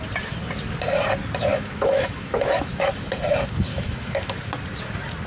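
Spatula stirring and scraping chopped garlic frying in a black frying pan on a portable gas stove. A quick run of scrapes begins about half a second in, followed by a few sharp taps against the pan.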